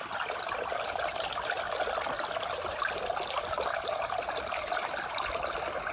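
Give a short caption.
Small creek trickling and bubbling over stones between snow-covered banks, a steady babble of running water, with a few low thuds late on.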